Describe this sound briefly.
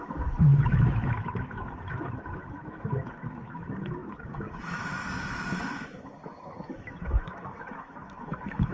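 Scuba diver breathing underwater through an open-circuit regulator.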